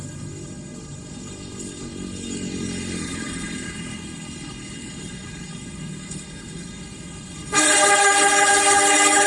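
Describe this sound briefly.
Diesel locomotive idling steadily.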